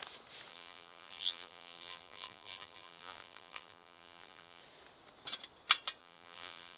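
Light metallic clicks and scrapes from handling a brass Trangia spirit burner and a thin folding metal stove. A few sharp clicks about five and a half seconds in, as the stove's panels are shifted, are the loudest.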